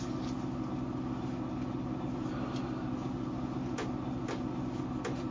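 X-Acto knife cutting through thin light plywood: a few faint scratching strokes, then three sharp clicks in the second half. A steady low hum runs underneath.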